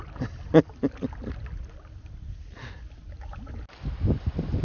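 Canoe paddling on a lake: a paddle dipping and splashing in the water, water sloshing against the plastic hull, and a sharp knock about a second in. About four seconds in, wind on the microphone grows louder.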